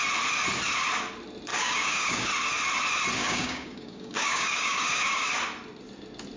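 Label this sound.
motorcycle engine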